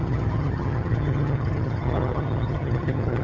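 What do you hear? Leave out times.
Ride-on miniature railway train running along its track: a steady low rumble and rattle of the wheels and cars.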